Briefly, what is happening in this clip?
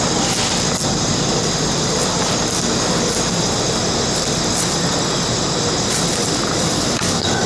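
Steady high-pitched chorus of crickets, with a few sharp clicks and brief rustles over it.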